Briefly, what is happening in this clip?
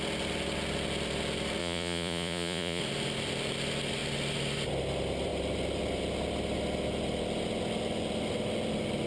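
Hawker Sea Fury's piston radial engine running hard, heard from inside the cockpit as a loud, steady drone mixed with airflow rush.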